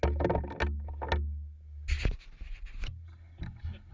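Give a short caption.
Handling noise from a camera mounted on a shotgun as the gun is moved about.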